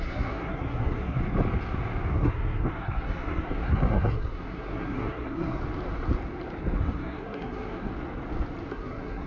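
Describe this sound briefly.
Wind buffeting the microphone of a moving bicycle, with low rumbling and uneven thumps.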